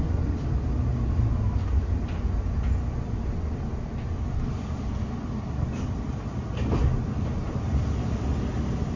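Cabin noise inside a Škoda Artic low-floor tram: a steady low rumble and hum from the car, with a few sharp clicks and knocks about five and a half and six and a half seconds in.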